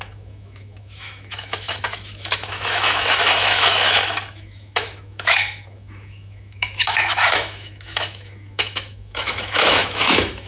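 Plastic clicks, taps and scrapes of a hand-crank plastic pencil sharpener being handled, its shavings drawer pulled out and pushed back in, with a steady low hum underneath.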